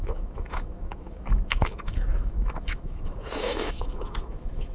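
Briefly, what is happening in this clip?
Close-miked eating of spice-coated grilled skewers: steady chewing and biting made up of many short mouth clicks, with a few louder bites scattered through.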